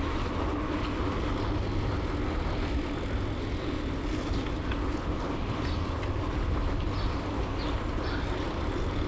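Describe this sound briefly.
Wind rushing over the microphone and the rumble of bicycle tyres rolling along a paved trail, steady throughout.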